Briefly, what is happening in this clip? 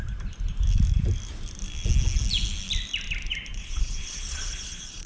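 Wind rumbling on the microphone.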